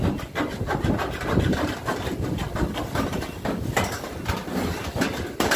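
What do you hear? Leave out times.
Hand snips cutting a thin metal flashing strip, with the sheet crinkling as it is handled: an irregular run of sharp snips and crackles.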